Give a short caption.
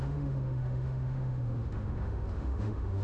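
Ice-racing car's engine heard from inside the cabin, revving up and down through the corners.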